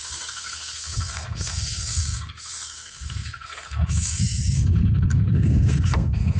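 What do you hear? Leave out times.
Carbon fishing pole being drawn back and unshipped.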